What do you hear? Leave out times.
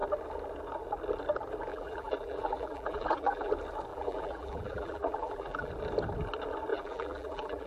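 A bike riding a bumpy dirt trail, heard through a handlebar-mounted camera: a steady muffled rumble with scattered knocks and rattles from the bumps.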